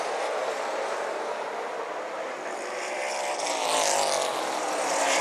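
Outlaw Super Late Model stock cars' V8 engines running at speed in a pack, a steady drone with engine pitch rising and falling as cars sweep past, strongest in the last couple of seconds.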